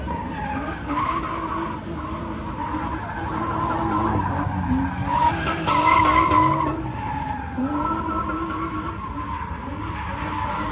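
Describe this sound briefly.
Car tyres screeching almost without a break as cars spin in sideshow donuts, with engines revving underneath.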